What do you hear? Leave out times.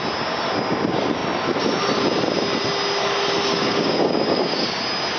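São Paulo Metro Frota D train pulling into a station: steady rumble and hiss of the wheels on the rails.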